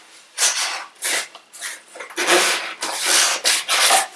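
A small cardboard shipping box being opened by hand: irregular bursts of scraping and tearing as the sealing tape is worked loose and the flaps are pulled apart, with the longest stretch near the middle.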